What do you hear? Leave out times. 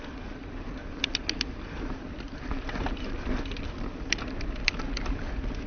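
Mountain bike rolling along a dirt and rock trail.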